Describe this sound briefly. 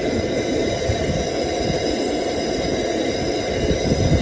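Lanz Bulldog's single-cylinder hot-bulb two-stroke engine running steadily, freshly overhauled and tuned.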